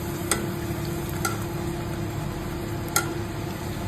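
Puchka (pani puri) dough deep-frying in hot oil in a wok, sizzling steadily while a spoon ladles oil over it. Four short sharp ticks are spread through it.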